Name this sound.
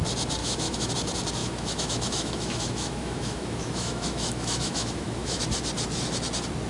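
paintbrush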